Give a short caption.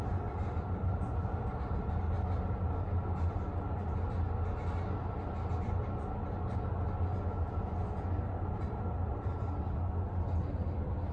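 Outdoor passenger lift cabin climbing its shaft, heard from inside the cabin: a steady low hum and rumble from the lift running, with a few faint steady tones above it.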